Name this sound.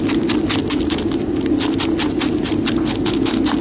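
kitten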